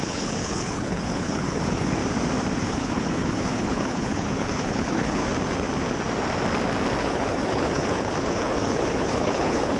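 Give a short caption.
A 23-foot river-racing jet boat's 2000-plus-horsepower gas turbine running at speed: a loud, steady roar with a high whine that rises and falls.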